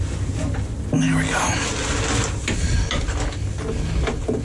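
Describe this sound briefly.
Irregular scraping, rustling and metal clinks of hands and a wrench working at the power-steering hose fittings under a bus chassis. A steady low rumble runs underneath.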